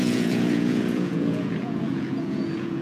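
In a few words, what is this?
UTV engine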